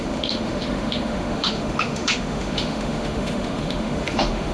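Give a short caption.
Ragdoll cat eating wet cat food from a glass bowl: scattered small clicks and smacks of chewing, over a steady low hum.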